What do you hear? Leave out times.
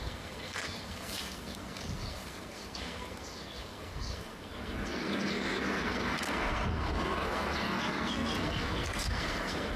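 C12 steam tank locomotive standing at rest, a low steady hiss with a few sharp clicks.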